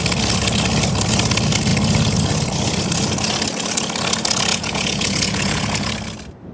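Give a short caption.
Curtiss P-40E Warhawk's Allison V-1710 V-12 engine and propeller running steadily.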